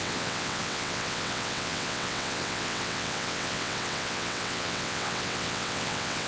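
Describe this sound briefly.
Steady rush of flowing water, an even hiss that does not change in level.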